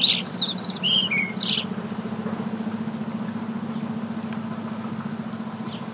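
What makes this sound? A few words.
bird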